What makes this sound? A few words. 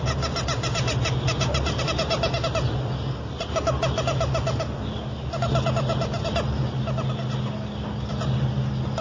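fly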